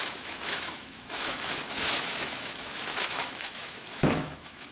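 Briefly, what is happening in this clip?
Tissue paper crinkling and rustling in irregular bursts as hands crease it into folds and press it flat onto glued paper.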